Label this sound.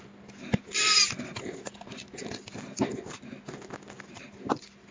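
electric screwdriver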